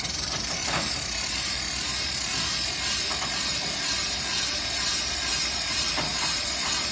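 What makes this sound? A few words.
trailer ratchet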